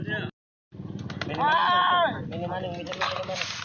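Men shouting drawn-out calls at a racing-pigeon sprint, the shouts pitched high and arching up and down. The sound drops out completely for a moment about half a second in, and there is a short hiss near the end.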